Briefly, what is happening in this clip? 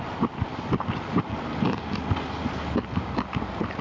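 Food deep-frying in hot oil: a steady sizzle with dense, irregular crackles and pops.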